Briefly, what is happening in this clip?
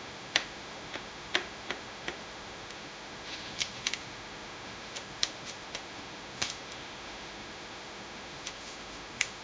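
Irregular small sharp clicks and crackles, some in quick pairs, as fingers press a mylar sheet down onto solar cells on an assembly plate.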